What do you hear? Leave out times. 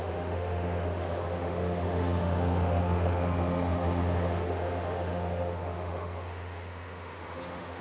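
Electric greenhouse exhaust fan running steadily behind a louvered metal shutter vent.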